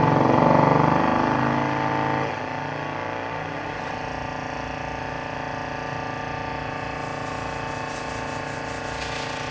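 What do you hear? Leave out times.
A bare woofer driven by a function generator, giving off a steady buzzing tone with many overtones.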